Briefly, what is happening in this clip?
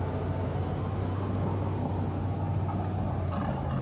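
Crawler bulldozer's diesel engine running steadily under load as it pushes earth and rock, with scattered clanks and knocks from its tracks and blade.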